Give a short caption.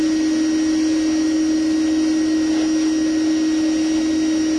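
Bee vacuum running with a steady, unchanging hum, its hose held to the comb to draw up live bees.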